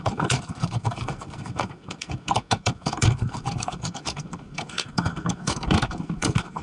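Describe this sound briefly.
Screwdriver and fingers working a wall switch's terminal screws and wires: irregular small clicks, taps and scrapes of metal on metal, with a few louder clicks among them.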